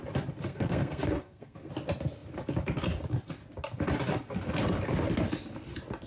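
Cardboard box being opened by hand: its lid flaps are pried up, scraped and folded back in an irregular run of scrapes and clicks.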